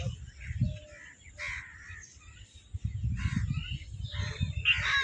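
Crows cawing over and over, short calls about every half second to a second. From about halfway through, a low wind rumble on the microphone joins them.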